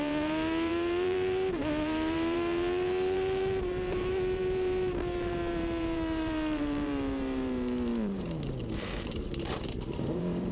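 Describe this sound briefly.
2006 Honda CBR1000RR's inline-four engine at racing speed, climbing through the revs with quick upshifts.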